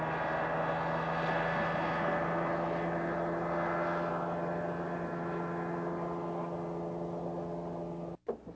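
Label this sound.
outboard motor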